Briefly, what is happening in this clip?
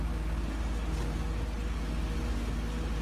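Sumitomo SH210 hydraulic excavator's diesel engine running steadily while the machine works, a deep hum with a faint high whine above it for part of the time.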